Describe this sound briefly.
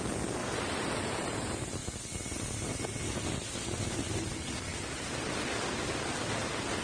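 Steady loud hiss and rush of onion-peeling machines running.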